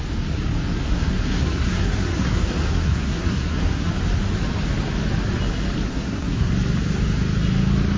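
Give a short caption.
Rain falling with city traffic.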